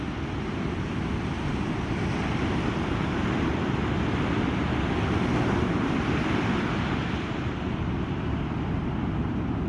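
Breaking surf and wash, a steady noise with wind buffeting the microphone.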